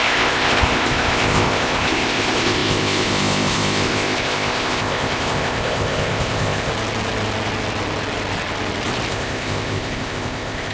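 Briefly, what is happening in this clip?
Motorcycle engine pulling through the gears, its pitch rising and dropping back at a few gear changes, under heavy wind rush on the onboard camera's microphone.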